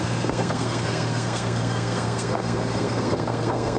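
Motorboat engine running steadily with a constant low hum, with wind buffeting the microphone.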